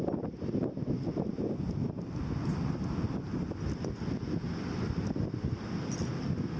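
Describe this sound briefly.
Wind blowing across the microphone: a steady low rumble of noise.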